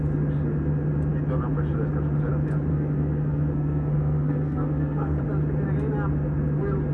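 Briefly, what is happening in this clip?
Steady in-flight drone of an Airbus A320 cabin, a constant low hum from the engines and airflow, with faint murmuring voices of passengers underneath.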